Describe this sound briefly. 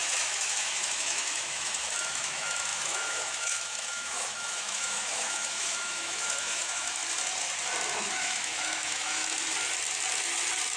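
KATO N-scale 381 series model train running along plastic track: a steady, hissing rush of small wheels on the rails and the motor.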